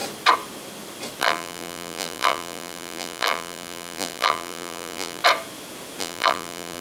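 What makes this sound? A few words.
clock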